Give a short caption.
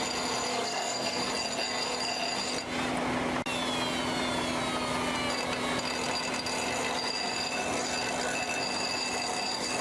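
Air-powered die grinder running at speed, grinding the cutting edge of a steel finishing-mower blade. It makes a steady loud whine, and high grinding tones come and go in long stretches as the stone bears on the blade.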